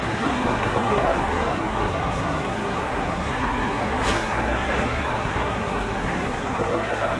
Berlin: Vermessungspunkt Friedelstraße / Maybachufer - Klangvermessung Kreuzkölln ::: 07.07.2012 ::: 01:04